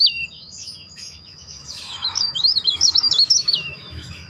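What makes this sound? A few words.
songbird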